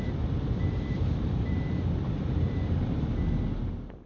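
Vehicle running and moving off with a loud low rumble, while a warning beeper gives a short high beep about once a second, five times. The sound stops about four seconds in.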